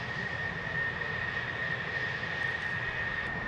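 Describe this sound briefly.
Jet engine of a taxiing F-16C Fighting Falcon, a General Electric F110, running at taxi power: a steady high whine over a low rumble.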